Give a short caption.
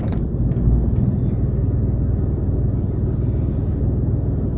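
Car driving slowly in traffic, heard from inside the cabin: a steady low engine and road rumble.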